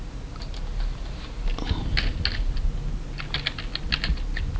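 Typing on a computer keyboard: irregular keystrokes, with a quick run of them about three seconds in.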